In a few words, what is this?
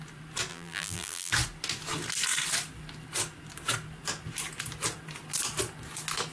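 slime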